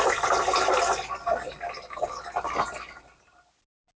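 Liquid poured from a plastic jug into the plastic tank of a Chapin backpack sprayer, splashing through the strainer basket in its filler opening. The pouring is fairly quiet and uneven, and fades out a little after two and a half seconds in.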